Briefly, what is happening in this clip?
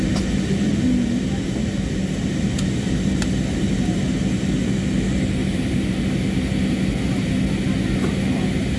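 Steady jet airliner cabin noise on approach: the engines and the rush of air over the fuselage, heard from inside the cabin, with a constant low hum under an even roar.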